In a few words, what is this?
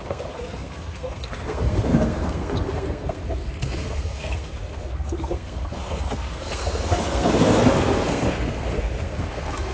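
waves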